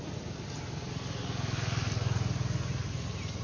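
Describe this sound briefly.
Outdoor background sound.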